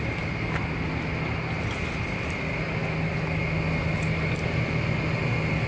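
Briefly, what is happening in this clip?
A steady, unchanging mechanical hum like a running engine, with a constant hiss over it and a few faint clicks.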